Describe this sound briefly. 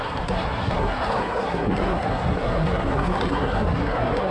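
Kayak paddle strokes in moving river water, with a steady wash of current and wind rumbling on the microphone.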